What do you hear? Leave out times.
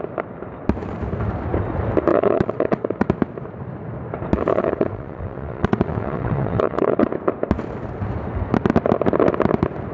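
Aerial fireworks display: a continuous dense crackle of many small sharp pops.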